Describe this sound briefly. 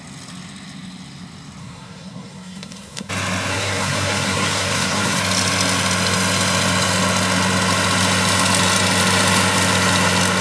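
Tractor diesel engines running steadily while pulling grass mowers through a field.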